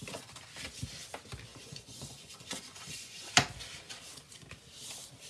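Sheet of scored cardstock being folded along its score lines and creased by hand, with faint rustling and soft taps and one sharper click about three and a half seconds in.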